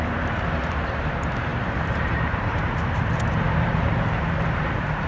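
Steady low background rumble, with a cordless screwdriver running at low speed for about a second and a half, about three seconds in, as it turns the top screw of a Salto escutcheon lock to release the battery cover.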